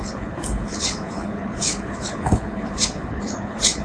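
A snap-off utility knife blade slicing and scraping through packed kinetic sand: a quiet series of short, crisp, scratchy crunches, with one soft knock about two and a half seconds in.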